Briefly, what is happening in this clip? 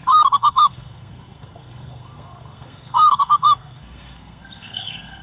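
Zebra dove singing.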